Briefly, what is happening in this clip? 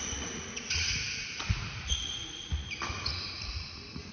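A fast doubles badminton rally: rackets striking a nylon shuttlecock again and again, court shoes squeaking in short high chirps on a wooden floor, and footsteps thudding, all echoing in a large hall.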